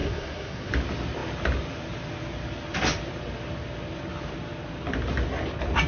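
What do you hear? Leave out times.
Scattered knocks and clinks of metal pots and cooking utensils being handled on a stovetop.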